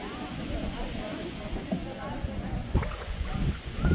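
Indistinct voices of people talking in canoes, with water and paddle sounds from a canoe being paddled, a sharp knock about three seconds in, and wind rumbling on the microphone.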